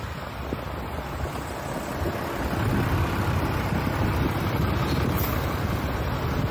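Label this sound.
wind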